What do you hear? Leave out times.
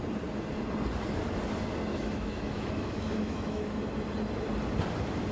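Freight train of autorack cars rolling past at close range: a steady rumble and clatter of steel wheels over the rails, with a steady low tone running under it.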